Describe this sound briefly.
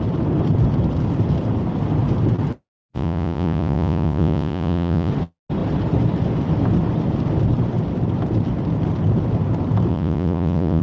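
Car driving on a wet motorway, heard from inside the cabin: steady tyre and road noise on the wet surface.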